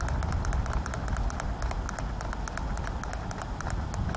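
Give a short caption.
Rapid, steady plastic clicking as the rubber-band motor of a toy ornithopter is wound up by hand, about 40 turns. Wind rumbles on the microphone underneath.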